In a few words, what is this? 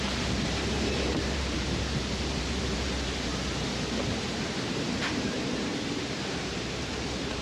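caulking gun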